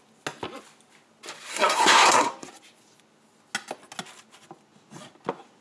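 Kitchen things being handled on a countertop: a few light knocks and clicks, then a loud rustling scrape about one to two seconds in, then more scattered knocks.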